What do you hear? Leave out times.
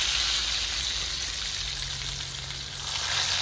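Sliced onion dropped into hot oil in an iron wok, sizzling loudly as it hits the oil.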